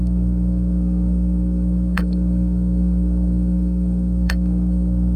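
Three sharp computer mouse clicks, about two seconds apart, over a steady low electrical hum.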